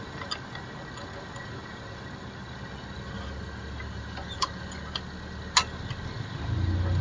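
A few sharp metallic clicks from a screw-type brake caliper piston compressor, turned by hand to press the caliper piston slowly back into its bore. A low rumble rises near the end.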